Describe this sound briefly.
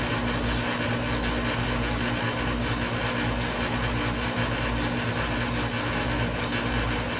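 Air conditioner running with a steady, even hum.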